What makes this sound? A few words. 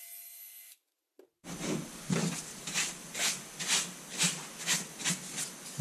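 paintbrush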